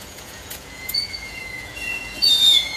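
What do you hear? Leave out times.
Covered hopper cars of a freight train rolling slowly past, their steel wheels squealing against the rails in a shifting set of high-pitched tones over a low rumble.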